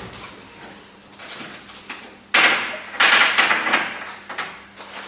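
Plastic shopping bag and snack packets rustling and crinkling as purchases are handled and packed, in two loud bursts: a short one about two seconds in and a longer one starting about a second later.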